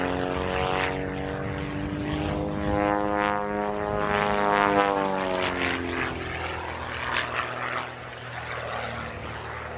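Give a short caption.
Pitts Special aerobatic biplane flying overhead, its piston engine and propeller droning with a pitch that rises and falls through the manoeuvres.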